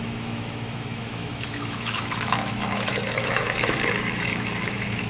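Tea poured in a thin stream from a height into a ceramic cup: a continuous splashing, filling pour that froths as it lands.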